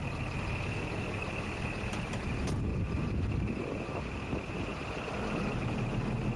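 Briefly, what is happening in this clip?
Scania G420 truck's six-cylinder diesel engine idling steadily, with a steady high whine alongside.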